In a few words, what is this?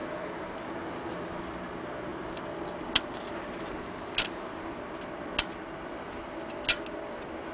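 sewing machine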